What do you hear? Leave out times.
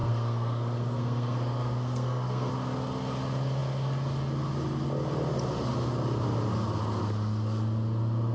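An engine running steadily at a fairly high speed.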